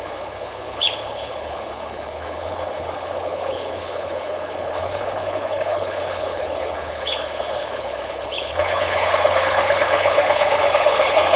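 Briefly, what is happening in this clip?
Wild riverside ambience: a steady insect chorus with a few short, high, falling bird calls.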